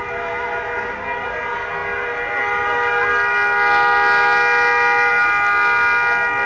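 Several car horns held down together in a long, steady blare that swells louder around the middle, with crowd voices underneath.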